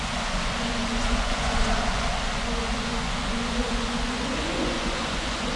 Unnamed Road, Bremen, Germany - Valentin bunker, birds
The Valentin bunker in Bremen never got up and running in time during the war. Despite being heavily bombed, its brutal structure still remains; a chilling account of the horrors, forced labour and the crazed megalomania of the war. The bunker has become a habitat for birds, pigeons and swallows that nest and fly through this vast space.
12 May 2020, ~15:00